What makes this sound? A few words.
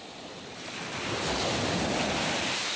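sea waves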